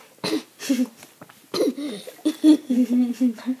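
Girls laughing and coughing while gulping water, with several short coughs and bursts of giggling.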